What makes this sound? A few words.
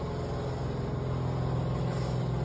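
hum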